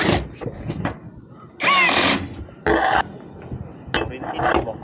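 Cordless drill-driver running in three short bursts, the first two with a motor whine that swoops in pitch as it spins up and slows, with small clicks and knocks between.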